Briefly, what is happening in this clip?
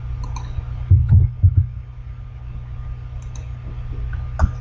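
Computer keyboard keys and mouse buttons clicking in short clusters as short words are typed into a program and confirmed, over a steady low hum.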